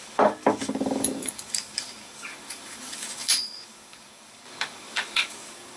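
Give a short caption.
Scattered metal clicks and knocks of a blowtorch's brass pump parts, steel plunger rod and pliers being handled on a wooden workbench.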